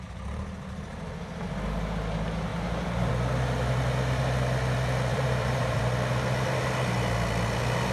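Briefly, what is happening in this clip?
JCB backhoe loader's diesel engine running under load as the machine drives over soil and works its front loader bucket.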